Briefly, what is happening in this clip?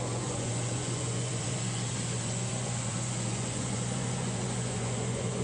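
NASCAR Xfinity Series Toyota GR Supra race car's engine idling steadily.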